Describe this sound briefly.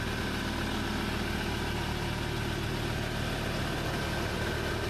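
Fire-brigade pickup's engine idling steadily, a low even hum that holds its pitch throughout.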